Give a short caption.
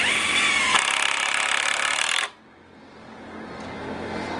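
Handheld power driver running a screw into a timber pergola brace in three long runs. Its motor pitch falls as the screw bites and the driver slows under load, with a few sharp clicks between runs.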